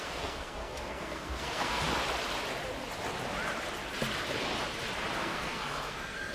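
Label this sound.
waves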